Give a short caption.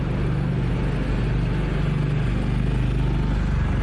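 Steady low rumble and hum of slow-moving vehicles on a concrete roadway, even in level with no distinct events.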